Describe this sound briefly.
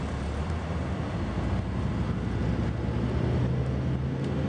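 A 1998 Gillig Phantom transit bus's Cummins M11E diesel engine heard from inside the cabin. It runs with a low rumble.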